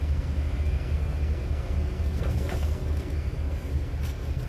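Steady low rumble that holds at an even level throughout.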